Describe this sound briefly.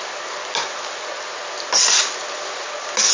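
Wire balloon whisk folding meringue into egg-yolk batter in a stainless steel bowl.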